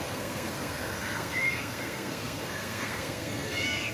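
Steady rush of water from the wading pool's cascade, with a few short high arched calls over it. The loudest call comes near the end.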